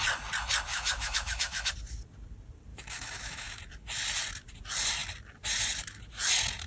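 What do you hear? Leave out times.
Art marker tip scratching across colouring-book paper.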